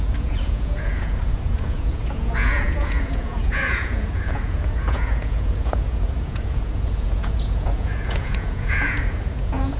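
Crows cawing now and then, about six calls spread out, the loudest near the end, with small birds chirping high over a steady low rumble.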